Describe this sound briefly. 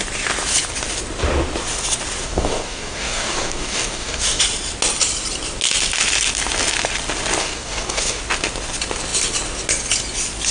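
Hands squeezing and crumbling reformed gym chalk in a heap of loose chalk powder: a steady soft crunching and crackling.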